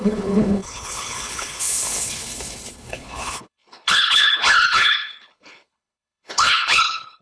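Honeybees buzzing on the comb. After a short break comes a German Shepherd-type dog barking: a quick run of about five high barks about three and a half seconds in, then three more near the end.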